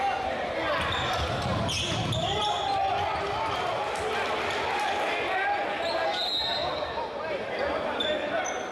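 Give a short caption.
Spectators talking and calling out in a gymnasium during a live basketball game, over a basketball bouncing on the hardwood floor.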